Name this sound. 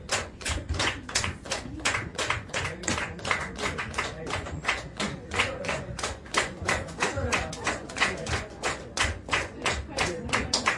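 audience clapping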